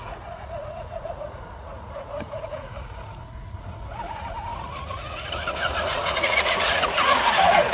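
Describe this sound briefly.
Tamiya CC-01 Landfreeder RC truck's electric motor and geared drivetrain whining, the pitch rising and falling as the throttle is worked.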